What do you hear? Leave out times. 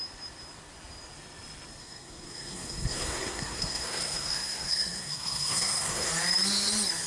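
A tricopter's three brushless outrunner motors (2216-11, 900 kV) spinning 8x4.5 carbon-fibre props in flight, the whir rising and falling in pitch as the throttle changes.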